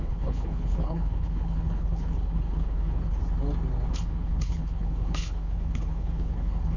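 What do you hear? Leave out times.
Diesel engine of a DAB articulated city bus idling steadily, heard from the driver's cab, with a few short sharp sounds over it.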